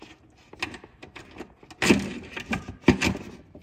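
Tools and engine parts knocking and clattering while the intake manifold bolts are being fitted, with two louder clunks about two and three seconds in.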